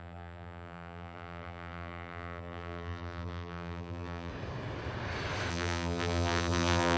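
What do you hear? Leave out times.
Boeing 737-800's CFM56 turbofan engines at takeoff thrust as the airliner climbs out.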